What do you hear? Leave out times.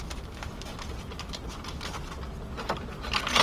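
Foil soup sachet rustling and crinkling in the hands.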